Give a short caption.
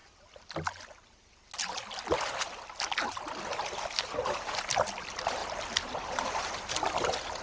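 Canoe being paddled with a double-bladed paddle: repeated strokes splashing and dripping water.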